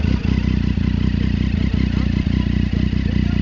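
Triumph Street Triple three-cylinder motorcycle engine idling steadily, close up at the exhaust.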